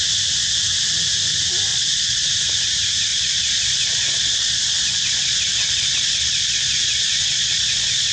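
Steady, high-pitched drone of an insect chorus, with a faster pulsing insect call joining in about three seconds in.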